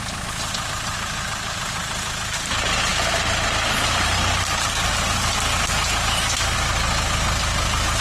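A 4x4's engine pulling slowly through bush. It gets louder and heavier about two and a half seconds in as the vehicle comes closer, and a few sharp snaps of twigs and branches sound against the vehicle.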